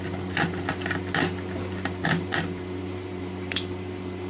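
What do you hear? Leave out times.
Screwdriver turning out the small screws that hold the hard-drive caddy of an HP ProDesk 400 G3 Mini: irregular light metallic clicks and ticks as the tip catches in the screw heads and knocks the steel caddy.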